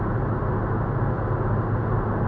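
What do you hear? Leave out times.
Steady, muffled road and wind noise inside a Volkswagen Scirocco's cabin at motorway speed, with tyre roar and a low engine drone.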